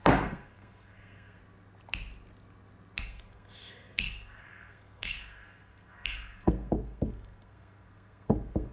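A series of sharp taps and knocks: single ones about a second apart, then quick runs of four or five near the end.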